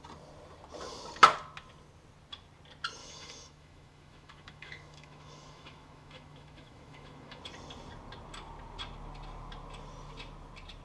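Small metallic clicks, taps and clinks of bolts, tools and parts being handled in a car's engine bay during reassembly, with one sharp clank about a second in.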